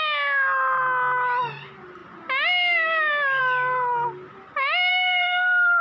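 Caged rose-ringed parakeet imitating a cat's meow: three long, drawn-out meows, each sliding slightly down in pitch, with short softer chirps between them.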